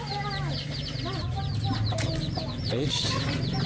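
Chickens clucking around the yard, with many rapid high cheeps from chicks over a steady low hum.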